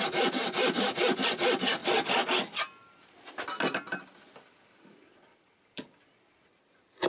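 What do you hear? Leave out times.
Benchtop spindle sander running with a steady hum while a small black Tusq nut blank is sanded against its drum.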